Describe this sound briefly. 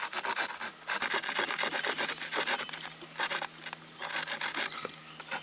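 Victorinox Huntsman's small folding wood saw cutting across a thin split-wood slat in quick back-and-forth strokes.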